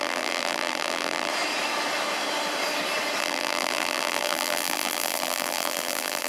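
Freight train cars rolling past close by: steel wheels on the rails making a steady, loud rushing noise, with thin steady ringing tones above it.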